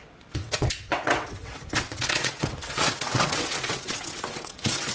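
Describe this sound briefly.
Wrapping on a packet of envelopes being cut open with a craft knife and pulled off: irregular crinkling and rustling with scattered clicks and knocks.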